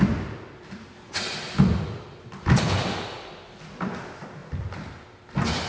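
Sudden thuds and swishes from a Taekwon-Do pattern, about six in all: feet landing and stamping on foam mats, and the uniform snapping with each kick and strike, each fading in the reverberant hall.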